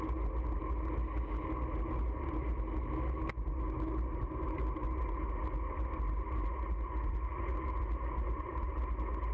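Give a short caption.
Motorcycle riding at road speed: loud, steady wind rumble buffeting the handlebar-mounted camera's microphone, over a steady drone of engine and road noise.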